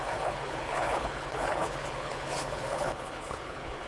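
A few faint, short rubbing strokes as a laminate sheet is smoothed down onto a plastic cutting mat by hand, over a faint steady hum.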